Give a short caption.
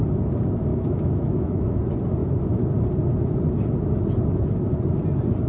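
Steady, deep cabin noise of an Airbus A330-300 airliner in cruise: engine and airflow noise heard from inside the passenger cabin.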